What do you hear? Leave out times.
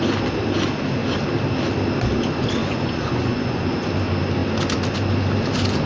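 Biting into and chewing a disk of fluffy freezer frost close to the microphone.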